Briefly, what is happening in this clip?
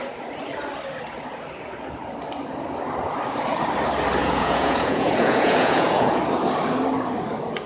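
Road traffic: cars passing on a road with a steady background hiss.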